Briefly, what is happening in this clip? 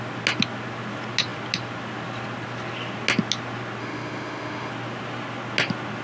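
Computer mouse clicking: about ten short, sharp clicks at uneven intervals, some in quick pairs, over a faint steady low hum.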